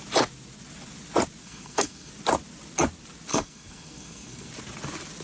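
Green glitter slime being pressed with fingertips, giving six short, sharp pops, most about half a second apart. Fainter squishes follow near the end as the slime is pulled and stretched.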